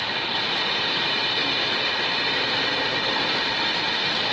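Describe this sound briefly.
Trenitalia Vivalto double-deck coaches rolling past on the rails.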